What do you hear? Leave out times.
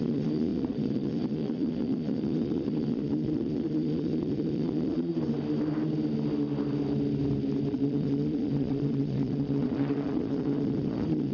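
Electric motors and propellers of an FPV quadcopter, recorded by its onboard camera, humming steadily with the pitch shifting as the throttle changes.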